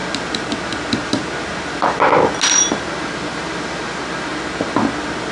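Light hammer taps on a steel punch, about four a second, driving the trigger pin out of an Ithaca Model 49-S receiver. About two seconds in comes a short rattle, then the freed pin drops onto the bench block with a bright, ringing metallic clink.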